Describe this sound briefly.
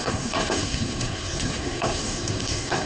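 Spatula stirring soya chunks and potatoes in a kadai, knocking and scraping against the pan at irregular moments over a low sizzle as the curry is sautéed in its masala.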